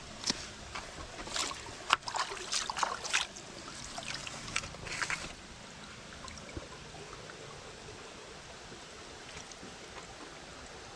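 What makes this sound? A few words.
stream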